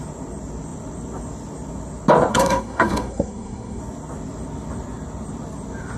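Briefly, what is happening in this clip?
Insects trilling steadily at a high pitch in the background.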